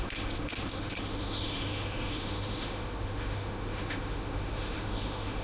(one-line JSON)
{"title": "Poznan outskirts, Morasko Campus area - plastic strap", "date": "2013-04-14 11:20:00", "description": "a loose strp of plastic tape jigling in the air, buzz of power transformer in the backgroud, voices of the sunday strollers", "latitude": "52.47", "longitude": "16.92", "altitude": "93", "timezone": "Europe/Warsaw"}